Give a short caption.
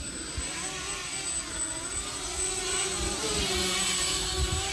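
Hubsan X4 micro quadcopter's propellers buzzing, the pitch wavering up and down as the throttle changes. Low dull thumps come through now and then.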